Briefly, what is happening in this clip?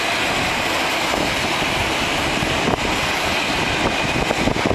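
ED2T electric multiple unit passing close by: a steady, loud rolling of steel wheels on the rails, with repeated clicks of the wheels over rail joints as car after car goes by.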